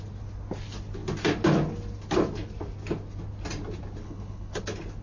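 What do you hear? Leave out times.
Irregular knocks, clicks and clatter of plastic and metal parts as the control panel of an old Indesit washing machine is worked loose and lifted out.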